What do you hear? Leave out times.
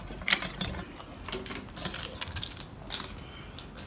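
Close-up eating sounds: scattered crunching, biting and chewing of crisp papad and french fries.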